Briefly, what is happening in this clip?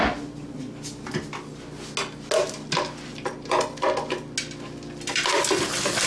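Wooden spoon knocking and scraping against a blender jar and a glass mixing bowl as ground cashew meal is scooped out: a string of irregular clicks and knocks with a few short scraping rushes.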